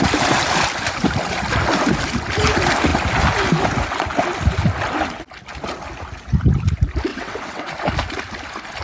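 Water splashing and sloshing as children swim, kicking and paddling through a lake, in irregular splashes with a brief lull a little past halfway.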